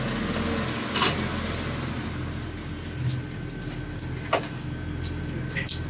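Motorized target carrier running along an indoor range's overhead track, pulling a paper target forward: a steady motor hum, with light clicks and rattles in the second half.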